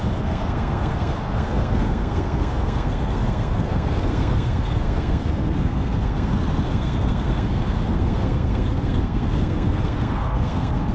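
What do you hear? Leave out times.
Car driving steadily along a road: constant engine and tyre noise, with a faint high steady whine.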